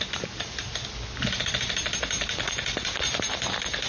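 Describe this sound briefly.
Small Stirling-engine model tank running, with a rapid, dense clicking and rattling from its crank linkage and tracks.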